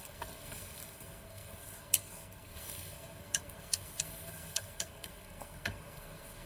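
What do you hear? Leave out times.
Wooden chopsticks stirring shelled river clams in a small pot.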